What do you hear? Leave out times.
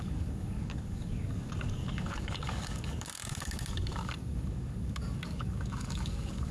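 Plastic toy fire trucks being handled: short ratcheting scrapes and clicks as the toy ladder is turned and raised.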